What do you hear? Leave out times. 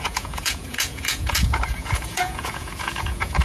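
Hard plastic parts of a battery-operated toy cow clicking and knocking as they are handled and fitted to its body.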